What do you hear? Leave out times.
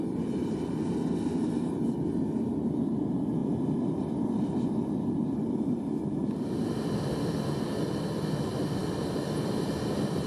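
Propane-fired foundry furnace burner running with a steady low rushing noise while it melts silicon bronze in the crucible.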